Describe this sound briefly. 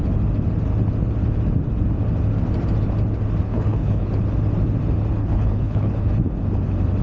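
1999 Ford F-250 pickup driving up a gravel road: a steady low engine drone with tyre noise.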